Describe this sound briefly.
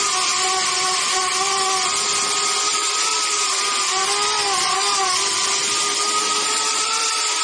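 Small quadcopter's motors and propellers whining steadily, heard up close from a camera mounted on the drone.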